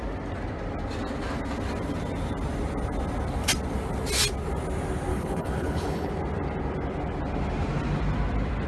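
New England Central diesel freight locomotive rumbling slowly past at close range, with freight cars rolling behind it. Two short blasts of a locomotive horn sound near the end.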